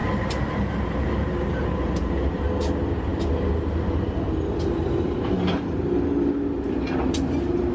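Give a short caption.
GE AC44i diesel-electric locomotives running light past at close range: a loud, steady engine drone with scattered clicks of wheels over the rail.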